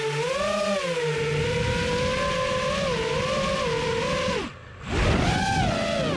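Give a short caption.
Racing quadcopter's four iFlight Xing 2207 2450kv brushless motors and 5-inch props whining, recorded onboard.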